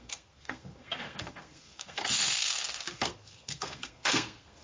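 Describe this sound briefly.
Ratchet wrench clicking and metal tools clinking in scattered bursts as the bolts joining the turbocharger to the exhaust manifold are undone.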